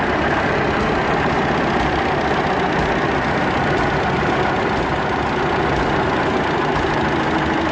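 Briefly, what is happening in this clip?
Engine of a 1913 25 hp chain-driven Albion charabanc idling steadily, just after being started.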